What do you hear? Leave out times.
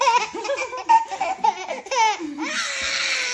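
A baby laughing in a run of short bursts.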